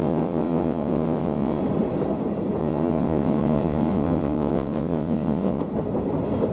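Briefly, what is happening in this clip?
Freight cars of a mixed freight train rolling past close by: a steady, loud rumble of steel wheels on the rails, with a few brief high metallic sounds from the cars.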